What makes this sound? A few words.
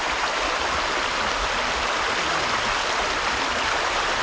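water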